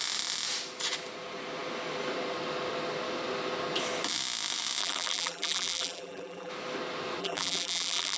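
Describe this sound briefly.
Wire-feed welder arc crackling and sizzling as a broken weld on a thin sheet-metal tractor step is rewelded, in four runs.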